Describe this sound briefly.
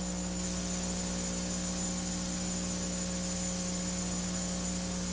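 Steady electrical mains hum on an old recording, a low buzz with a thin high whine above it, holding unchanged throughout.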